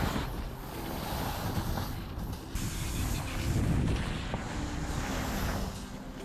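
Wind buffeting the microphone of a skier moving fast downhill, with the skis hissing through powder snow. The rumble swells to its loudest about three and a half seconds in.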